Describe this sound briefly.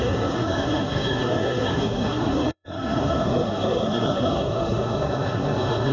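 Helicopter in flight, heard from inside the cabin.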